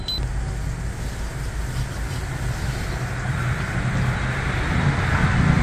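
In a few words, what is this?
computer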